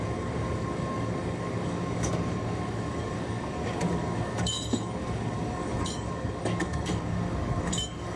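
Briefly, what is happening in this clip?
TCM Baler metal-chip briquetting press running, its hydraulic power unit giving a steady hum and whine.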